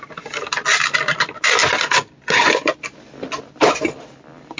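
HeroClix booster packaging being handled: a series of short rubbing and scraping noises, the loudest about two seconds in.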